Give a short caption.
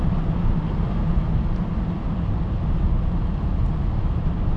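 Wind on the microphone and tyre rumble of a bicycle riding along an asphalt path.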